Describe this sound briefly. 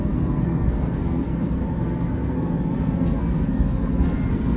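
MAN Lion's City articulated diesel city bus with a ZF automatic gearbox, heard from inside the passenger cabin while under way: a steady low engine and driveline drone with gearbox and driveline whines on top.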